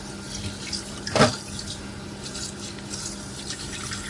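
Kitchen tap running steadily into a stainless steel sink as a needlefish is rinsed under the stream. About one and a half seconds in there is one short, louder thump.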